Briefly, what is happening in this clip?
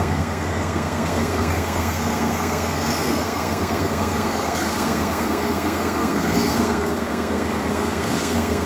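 Automatic wire straightening and cutting machines running.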